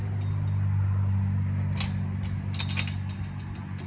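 A steady low hum from a running motor, with a few sharp clicks and rattles about two and three seconds in.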